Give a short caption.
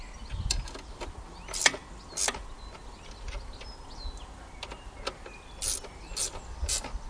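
Ratchet wrench clicking in short bursts as the wheelie bar's mounting bolts are tightened.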